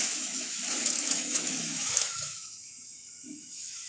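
Hands rustling and scraping through loose potting soil as it is spread around a potted adenium, a rough crackly rustle that fades to quiet about two and a half seconds in.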